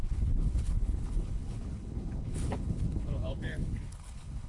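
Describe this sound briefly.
Wind buffeting the microphone in an open field, in gusty low rumbles.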